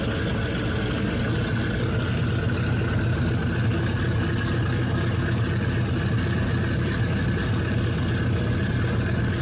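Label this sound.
radial engine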